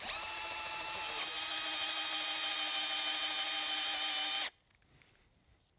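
Cordless drill turning a long auger bit as it bores into a living tree trunk, cutting the hole for a treehouse attachment bolt. The motor whine starts just after the beginning, holds steady with a slight shift in pitch after about a second, and cuts off sharply about three-quarters of the way through.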